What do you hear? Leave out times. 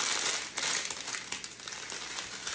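Clear plastic bag of dried oregano crinkling and rustling as a hand pinches the herb out of it, with small crackles of the dry leaves.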